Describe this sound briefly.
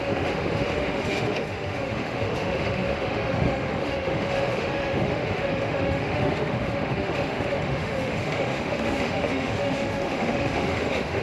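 Massey Ferguson 375 tractor's diesel engine running steadily, heard from the driver's seat close to the exhaust stack.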